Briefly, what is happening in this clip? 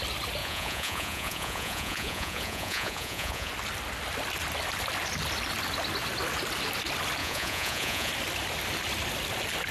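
Muddy floodwater rushing over the ground as a shallow, fast-running stream: a steady rush of running water, the sign of surface flooding pouring across a yard.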